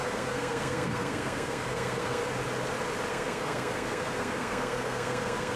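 Steady mechanical drone of a cruise ship under way, with a constant low hum, and one brief knock about half a second in.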